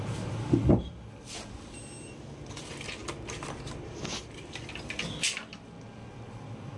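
A single loud knock about half a second in, then scattered clicks and rattles of loose circuit boards and wires being handled, over a low steady hum.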